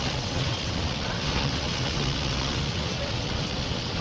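Interior noise of an MSRTC state-transport bus under way, heard in the driver's cabin: a steady low diesel engine drone under an even rush of road and wind noise.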